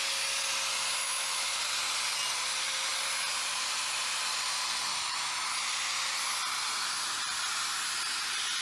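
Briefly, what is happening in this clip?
Angle grinder with a masonry blade cutting a groove into cement-stabilized compressed earth block: a loud, steady grinding with a high whine.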